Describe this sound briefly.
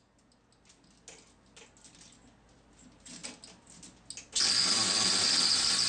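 Air-powered chain hoist running as it lowers a motorcycle.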